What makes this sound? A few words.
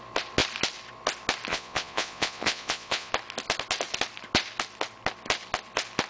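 whip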